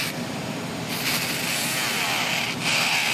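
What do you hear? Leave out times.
Nail file rasping on acrylic nails in short, irregular strokes over a steady background hum.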